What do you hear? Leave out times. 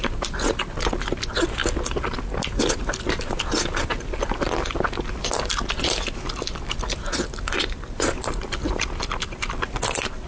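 A woman eating close to a clip-on microphone: steady chewing with frequent crunches and bites, and many small sharp clicks all through.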